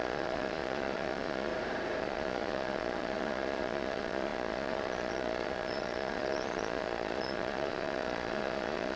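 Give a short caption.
Land Rover engine running steadily in first gear on a steep downhill track, heard from inside the vehicle.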